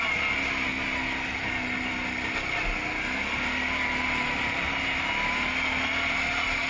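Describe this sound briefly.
ATV engine running as the quad is ridden over sand and mud, its pitch rising and falling with the throttle. Two brief sharp knocks stand out along the way.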